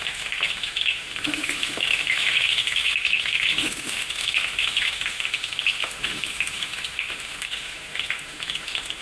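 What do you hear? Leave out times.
Eggplant pieces deep-frying in hot oil in a wok.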